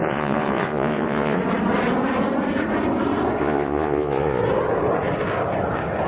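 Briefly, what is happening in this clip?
Aermacchi MB-339 jet aircraft passing low overhead.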